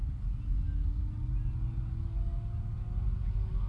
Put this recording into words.
Motorcycle Wheelie World Championship 2018 ... Elvington ... 1 Kilometre Wheelie ... open lavalier mics clipped to a sandwich box ... blustery conditions ... positioned just back of the timing line finish ... all sorts of background noise ...